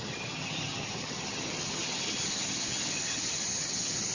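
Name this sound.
insect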